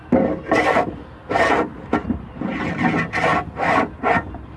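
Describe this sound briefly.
Hand plane cutting along a wooden boat keel in a series of repeated strokes, some longer and some short and quick, shaping the timber.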